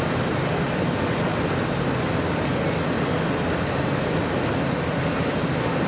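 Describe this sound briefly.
Steady engine drone with a broad rushing noise over it, unchanging throughout.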